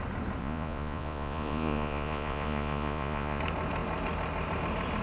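Caterpillar C7 diesel engine of a Blue Bird All American bus idling steadily, a low, even rumble.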